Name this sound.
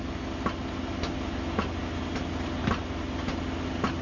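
motor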